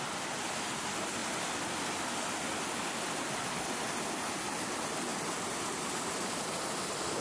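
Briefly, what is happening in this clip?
Small rocky mountain stream rushing and splashing over stones in a steady rush of water.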